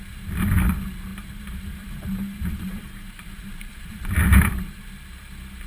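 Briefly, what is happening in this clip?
Volvo XC60 SUV crawling over a loose rocky 4x4 trail, heard from a bumper-mounted camera: a steady low rumble with wind on the microphone, broken by about six loud knocks and jolts as the wheels drop over rocks.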